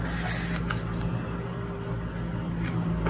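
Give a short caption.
Black felt-tip marker drawn over lines on paper.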